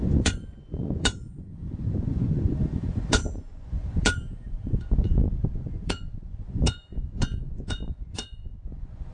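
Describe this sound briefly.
Hand hammer striking red-hot coil-spring steel laid over a hardy cutter in the anvil, cutting the axe head off the bar.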